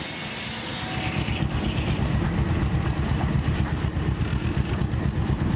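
Engine driving a sawmill, running under load with a rapid, even exhaust beat that grows louder about a second in.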